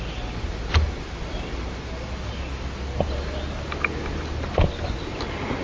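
Four small clicks and taps of metal parts being handled as a hydraulic line and its retaining clip are worked back into the front hydraulic latch cylinder of a Mercedes R129 convertible, the sharpest a little under five seconds in.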